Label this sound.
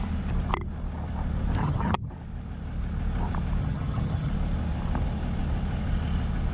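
diesel engine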